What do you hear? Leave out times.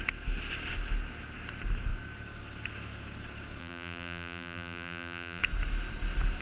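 Polaris Sportsman 850 ATV running at a steady trail speed on gravel, with wind buffeting the helmet-mounted microphone and scattered sharp ticks of gravel.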